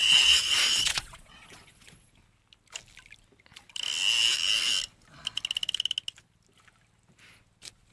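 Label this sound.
fishing reel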